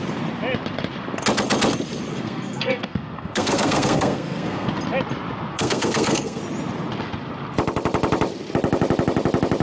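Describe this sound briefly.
Belt-fed machine guns, an M240 medium machine gun and an M2 .50 cal heavy machine gun, firing short bursts of automatic fire. There are about seven bursts.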